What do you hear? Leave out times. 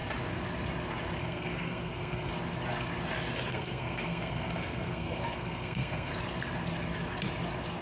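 Eating noodle soup.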